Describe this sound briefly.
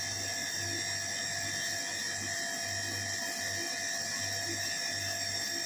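A steady high-pitched machine whine with a low hum underneath that keeps cutting in and out.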